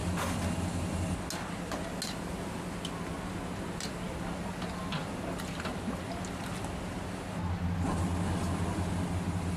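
Steady low roar of restaurant gas burners running high under aluminium pots, with a few sharp metal clinks of a ladle against a steel pot while thick tomato sauce is stirred. The roar drops back for a stretch from about one and a half seconds in and comes up again near the end.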